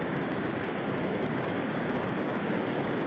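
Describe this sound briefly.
Shallow river rapids rushing over rocks, a steady, unbroken noise of fast whitewater close by.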